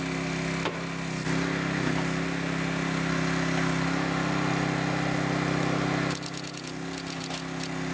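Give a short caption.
Hydraulic rescue cutter at work on a burned-out car's body.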